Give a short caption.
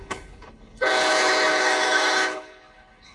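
F40PHM-2C diesel-electric locomotive running with its train: a steady low rumble with many short clicks of wheels on the rails.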